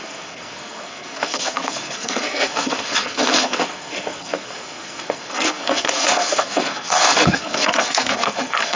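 A large cardboard advent calendar box being handled and turned around: irregular rustling, scraping and tapping of hands and fingernails on the cardboard, starting about a second in and getting busier and louder toward the end.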